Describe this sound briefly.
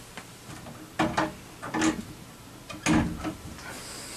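Scattered light clicks and taps from the upright vacuum's power cord and plug being handled.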